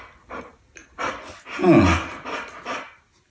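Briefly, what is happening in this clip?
Dogs panting close by in an uneven breathy rhythm.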